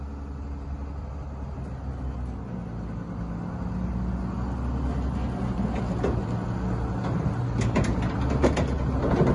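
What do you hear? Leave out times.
Heavy diesel engine of a wheel loader working under load as it moves a motor coach off a trailer, its drone growing louder.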